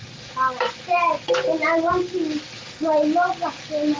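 A child's voice talking quietly in the background over sliced peppers and onions sizzling in a skillet, with a metal spatula clicking and scraping against the pan a few times as they are stirred.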